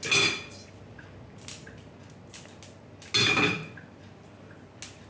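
Cookware clanking on a gas stove: two sharp metallic clangs about three seconds apart, each ringing briefly, with a few light clicks between.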